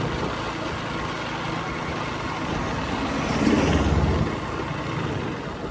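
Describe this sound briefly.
Vehicle engine running with steady road and wind noise as it travels along a road.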